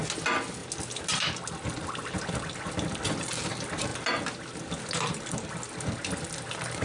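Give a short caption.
Quench oil hissing and crackling with flames on its surface as red-hot tool-steel tappets are plunged in from the heat-treating furnace.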